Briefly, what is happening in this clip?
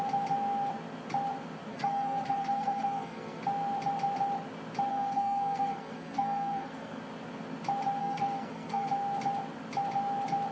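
Morse code (CW) tone on a ham radio transceiver during 432 MHz moonbounce operating: one mid-pitched note keyed on and off in slow, regular groups of long dashes. A steady receiver hiss and hum runs underneath.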